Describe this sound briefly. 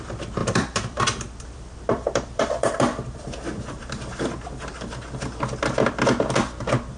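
Irregular clicks and taps of a screwdriver and small screws against a laptop's plastic bottom case as the case screws are undone, coming in short clusters.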